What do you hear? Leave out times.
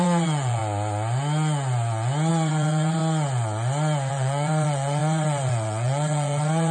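Two-stroke chainsaw cutting into the trunk of a large tree.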